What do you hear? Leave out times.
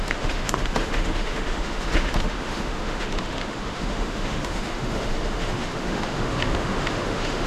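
Bicycle tyres rolling and crunching over a loose gravel road on a descent, with wind rushing over the microphone and frequent sharp clicks of stones and the bike rattling.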